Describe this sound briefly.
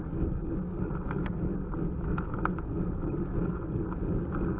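Steady wind rush and low rumble on the microphone of a bike-mounted camera on a road bicycle climbing slowly, with a few faint clicks.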